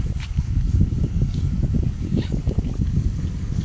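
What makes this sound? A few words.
motorcycle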